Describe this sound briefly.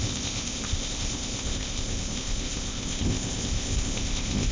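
Breaded catfish pieces deep-frying in hot oil, a steady sizzle, with a steady low hum underneath.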